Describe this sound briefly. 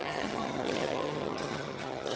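Indistinct voices of players and onlookers echoing in a large sports hall, with a few sharp taps.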